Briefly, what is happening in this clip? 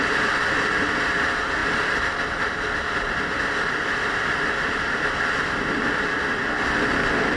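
Wind rushing over the microphone of a moving Suzuki Let's 4 scooter, with the hum of its small four-stroke single-cylinder engine underneath.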